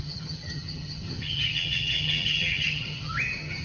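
Steady, pulsing insect buzzing, joined for about two seconds in the middle by a louder, higher buzzing trill. Near the end comes a short chirp that rises in pitch and then holds.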